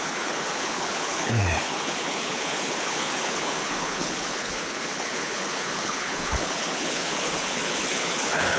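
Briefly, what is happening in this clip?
Steady rushing of a shallow mountain trout stream flowing over rocks.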